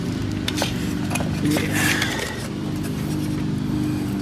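Plastic seat-control trim piece being handled and pushed into place, with several light clicks and scrapes, over a steady low hum.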